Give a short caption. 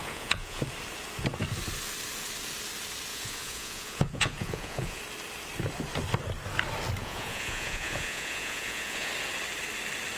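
Croissant dough sizzling inside a closed, heated rotating waffle maker: a steady rain-like hiss.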